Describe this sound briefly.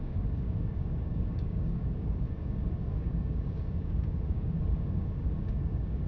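Steady in-flight cabin noise of an Airbus A350: a low, even rumble of engines and airflow.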